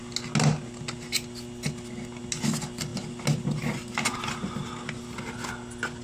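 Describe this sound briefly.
Scattered small clicks, taps and scrapes of a fence charger's plastic housing and circuit board being handled and pressed together by hand.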